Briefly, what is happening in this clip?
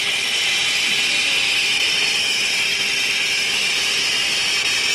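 Hwacheon VT-3000 vertical turning center cutting the outer diameter of a large forged steel ring: a loud, steady, high-pitched cutting noise over the machine's running, with about ten sharp ticks scattered through it.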